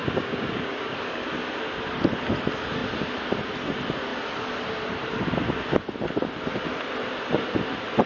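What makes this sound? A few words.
wind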